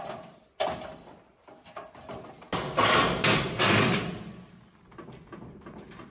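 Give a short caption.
A few sharp knocks.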